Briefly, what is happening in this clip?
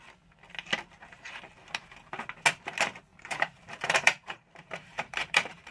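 Irregular clicks, taps and rattles of plastic parts inside a Mira Elite electric shower's casing being handled and snapped back into place.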